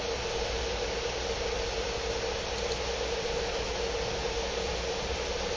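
Steady hiss of background noise with a steady hum underneath, and a single faint click about three seconds in.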